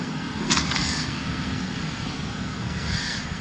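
Low, steady rumble of wind on the microphone, with a short rustle about half a second in.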